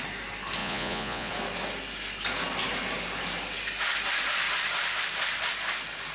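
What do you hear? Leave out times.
Tap water running and splashing into a plastic bucket of soaked seed in a stainless steel sink as the seed is rinsed.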